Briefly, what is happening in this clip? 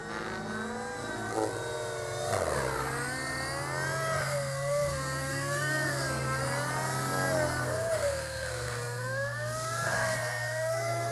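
Gaui NX4 radio-controlled model flying, its rotors whining and the pitch swinging up and down constantly as the throttle changes during manoeuvres.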